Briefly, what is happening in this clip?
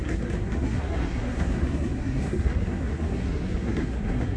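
Coal cars of a freight train rolling past: a loud, steady rumble of steel wheels on rail with a continuous clickety-clack of wheels over rail joints.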